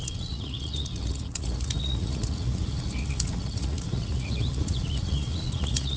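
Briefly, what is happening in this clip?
Wood campfire crackling.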